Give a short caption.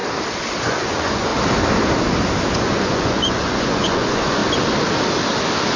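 Ocean surf washing up a sandy beach: waves breaking and foam rushing in, a steady wash that swells and eases in slow surges.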